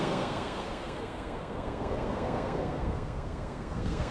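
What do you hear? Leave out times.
Sea waves breaking and washing up a beach.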